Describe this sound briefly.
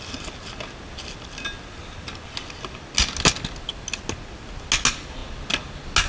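An orange Pelican hard plastic case being packed and shut: faint rustling and small knocks as gear is pushed into place.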